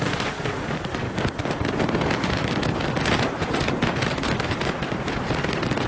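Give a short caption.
Wind buffeting the microphone on the move, a dense, uneven crackling rush.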